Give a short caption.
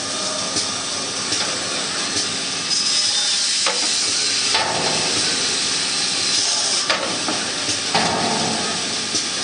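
Vertical band saw cutting a metal casting, a loud steady hiss and rasp of saw and machinery.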